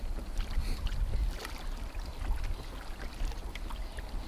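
Wind buffeting the microphone in an uneven low rumble, over a fishing kayak sitting on choppy lake water, with scattered small splashes and ticks of water against the hull.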